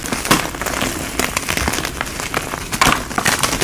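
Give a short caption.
Gym chalk being crushed and crumbled.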